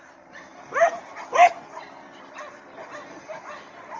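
Dog barking: two barks about half a second apart, around a second in, and another at the very end.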